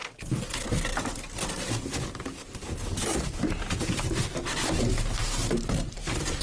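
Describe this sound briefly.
A cardboard box being handled and opened, with crumpled brown packing paper crinkling and rustling as it is pulled out.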